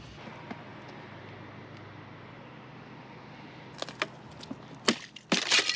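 Thin ice on a frozen puddle cracking and breaking under a dog's paws and nose. A few sharp cracks come about three and a half seconds in, then a dense run of crunching and snapping near the end; before that there is only a quiet steady background.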